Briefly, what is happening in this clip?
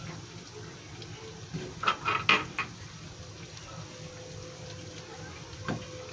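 Vegetable pakoras deep-frying in hot oil in a karahi: a steady sizzle and bubbling.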